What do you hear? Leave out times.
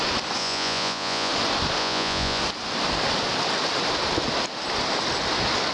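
Small lake waves washing and breaking in the shallows, a steady rushing wash, with wind rumbling on the microphone.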